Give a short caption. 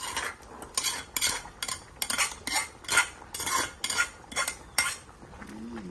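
Metal ladle scraping and clanking against aluminium cookware as fried pork is scraped from a pan into a pot.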